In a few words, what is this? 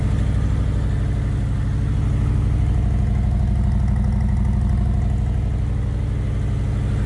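motorcycle engine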